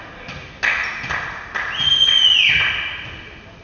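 A volleyball being struck twice during a rally in a reverberant gym hall, sharp hits about a second apart, followed by a high, steady squeal of nearly a second.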